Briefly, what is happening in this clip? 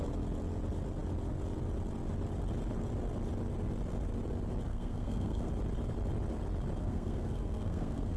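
Briggs & Stratton LO206 single-cylinder four-stroke kart engine at racing speed, heard from on board. Its note rises and dips with the throttle through the corners, over loud wind rushing past the microphone.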